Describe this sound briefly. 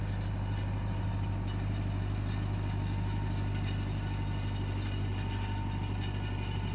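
Diesel farm tractor engines running steadily under working load while pulling field implements.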